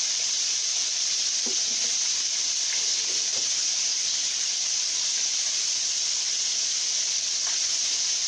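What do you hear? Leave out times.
Chicken tenders deep-frying in hot oil in a cast-iron skillet: a steady sizzle with an even hiss throughout, and a few faint clicks.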